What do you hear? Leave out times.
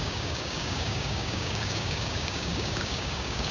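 Rain falling on the river and the wet sand: a steady hiss dotted with many small drop ticks.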